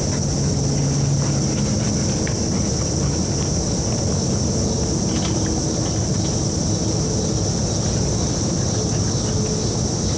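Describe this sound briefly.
Steady, high-pitched drone of insects in the summer grass, unbroken throughout.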